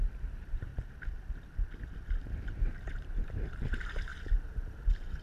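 Water splashing and dripping as a hooked striped bass thrashes at the surface close by, with the biggest splash about four seconds in. Low wind rumble on the microphone.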